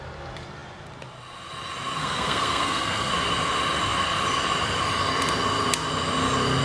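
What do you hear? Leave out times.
Gas brazing torch.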